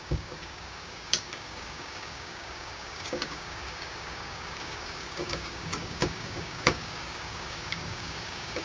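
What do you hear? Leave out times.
Hand screwdriver driving the stainless steel screws that fasten a Grohe thermostatic shower valve into its rough-in box.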